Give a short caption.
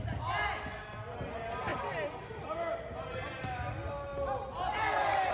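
Volleyball rally in a gymnasium: a few sharp slaps of the ball being struck, amid players' and spectators' voices calling out, echoing in the hall.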